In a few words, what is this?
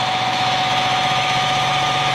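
sewing machine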